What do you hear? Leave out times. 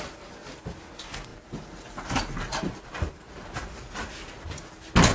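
Scattered light knocks and rustling of hands and objects being handled on a workbench.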